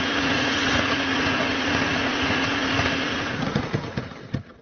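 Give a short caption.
Electric hand mixer with twin wire beaters whipping a gelatin and sweetener marshmallow mixture in a plastic bowl. After a quieter stretch of uneven knocking.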